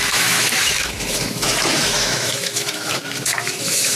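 Rustling, scraping and crinkling of a cardboard mailer box and its paper packaging as it is opened and sheets are slid out, loudest in the first second, with scattered small clicks.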